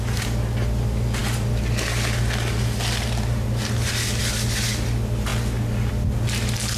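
Paper napkin and burger wrapper crinkling and rustling in a series of short handlings, over a steady low hum.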